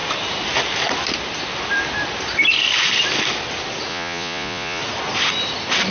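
Rustling and a few knocks as a chainsaw-milled wooden slab is carried off and dropped into the grass and brush, loudest about two and a half seconds in. Faint bird chirps in the background.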